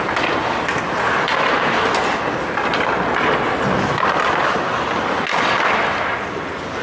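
Ice hockey play: scattered sharp clacks and scrapes from sticks, puck and skates on the ice, with one louder knock a little past halfway.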